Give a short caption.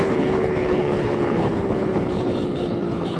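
Motorcycle engine running under way, its note rising and falling with the throttle.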